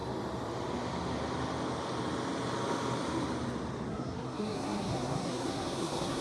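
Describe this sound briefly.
Street traffic at an intersection.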